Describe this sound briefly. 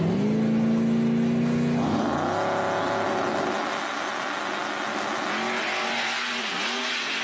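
Drag race car's big turbocharged engine running loud.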